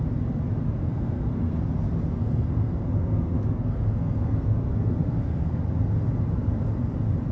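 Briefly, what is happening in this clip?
Steady low rumble of jet engine and airflow noise inside the upper-deck cabin of an Airbus A380-841 with Rolls-Royce Trent 970 engines, holding level throughout.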